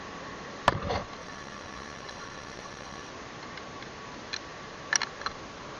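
Handling noise close to the microphone: a few sharp knocks and rubs as hands work at gear, the loudest about a second in and a small cluster about five seconds in. Under them runs a steady hiss with a faint high steady tone.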